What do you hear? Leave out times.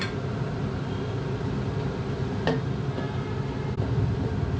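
Green chillies and whole spices frying gently in oil and ghee in an aluminium pot, under a steady low hum.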